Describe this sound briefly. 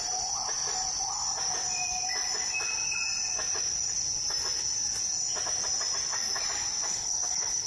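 Rainforest insects, a steady high-pitched drone.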